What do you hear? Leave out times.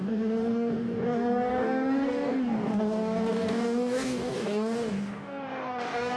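Rally cars driven flat out past the spectators, one after another: engines revving hard up and down through the gears, with sharp cracks and the tyres sliding on gravel and tarmac.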